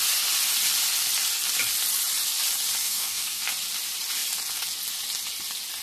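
Sliced spiny gourd (kantola) sizzling in hot oil in a kadhai, a steady hiss that eases slightly toward the end. A metal spatula stirring it scrapes faintly against the pan a couple of times.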